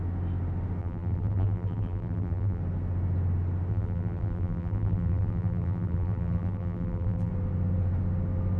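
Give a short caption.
KiHa 75 diesel railcar heard from inside while running: its Cummins diesel engine drones steadily under power.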